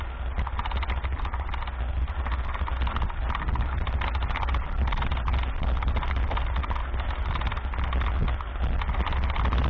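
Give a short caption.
Mountain bike rolling over a rough, sandy dirt road, heard through an action camera moving with the rider: a constant dense clatter of rattles and small knocks over a steady low rumble.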